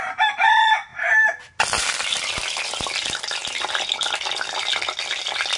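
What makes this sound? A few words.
frying oil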